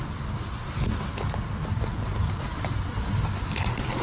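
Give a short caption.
Hands handling a Pokémon card booster box and its packaging: scattered clicks and taps.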